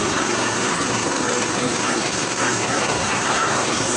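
Steady motor hum of an air blower keeping an inflatable game inflated, with crowd chatter over it.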